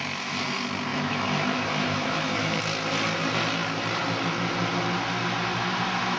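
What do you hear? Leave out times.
Several racing kart engines running together in a dense, overlapping buzz.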